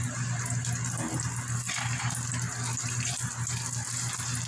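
Melted butter sizzling and crackling faintly in a nonstick frying pan as raw tuna steaks are laid in, with scattered small pops and light clicks of metal tongs over a low steady hum.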